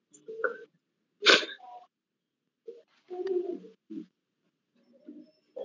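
Short, scattered bursts of a person's voice and breath over a video call. The loudest is a single sudden burst about a second in, followed by a few quieter low mutters.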